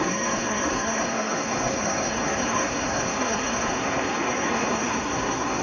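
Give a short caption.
Large gear-cutting machine running steadily as its spindle-mounted cutter machines the teeth of a big ring gear.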